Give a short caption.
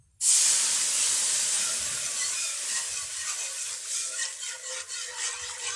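Cooking in a nonstick frying pan.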